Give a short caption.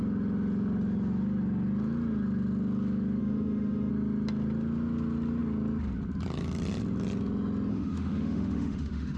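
Can-Am Renegade XMR ATV's V-twin engine running under throttle while riding, its pitch rising and falling with the throttle.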